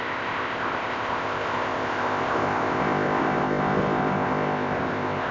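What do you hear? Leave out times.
Ocean surf.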